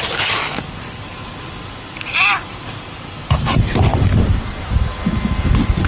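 A cat meowing: short calls about half a second in and about two and a half seconds in. From about three and a half seconds in, loud rustling and bumping close to the microphone.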